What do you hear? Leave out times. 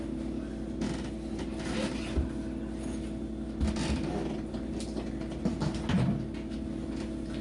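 Steady electrical or appliance hum in a small room, with a few scattered knocks and clicks from objects being handled.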